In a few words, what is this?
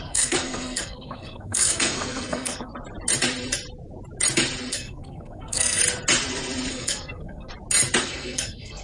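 telephone dial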